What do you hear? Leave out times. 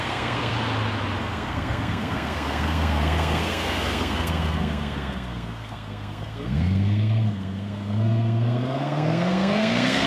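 Jaguar F-Type SVR's supercharged V8 rumbling at low revs.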